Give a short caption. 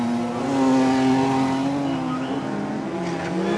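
Engines of several folkrace cars revving hard on a dirt track.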